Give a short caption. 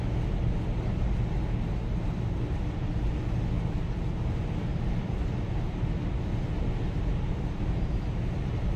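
Moving coach bus: a steady low engine hum with road noise that does not change.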